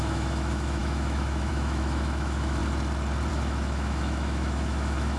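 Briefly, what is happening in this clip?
1987 Chevrolet C70 dump truck's gasoline engine running steadily.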